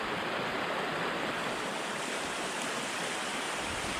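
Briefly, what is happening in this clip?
Steady rushing of a fast, muddy stream of runoff pouring down a trail.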